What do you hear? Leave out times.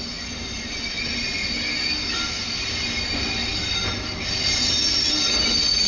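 EF81 electric locomotive hauling a 12-series passenger coach passes by, its wheels squealing in several high steady tones over a low rumble from the rails.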